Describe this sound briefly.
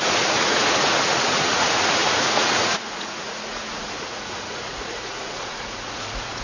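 Water rushing through the open sluices of a canal lock gate as the chamber empties.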